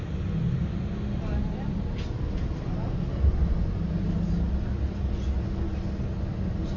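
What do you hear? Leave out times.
Steady low rumble of a city bus driving along the street, heard from inside the passenger cabin.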